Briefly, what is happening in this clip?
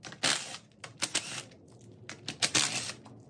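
Cordless impact driver hammering in several short bursts, loosening the extension housing bolts on a Chrysler A-904 automatic transmission.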